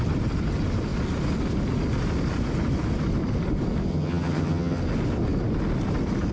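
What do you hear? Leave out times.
Steady, loud rumble of wind on a handlebar-mounted camera's microphone, mixed with tyre and bike noise from a mountain bike riding a dirt singletrack.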